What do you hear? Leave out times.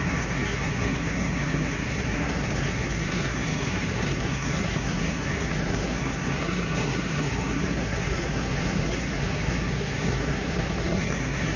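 A towed Swisher Brush King rough-cut mower's gasoline engine and a subcompact tractor's Yanmar diesel running steadily together while mowing tall grass.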